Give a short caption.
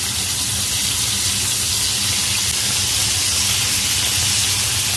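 Vegetable-stuffed chicken wings sizzling as they pan-fry in hot oil, a steady dense hiss.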